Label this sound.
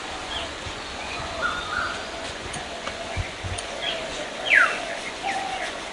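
towel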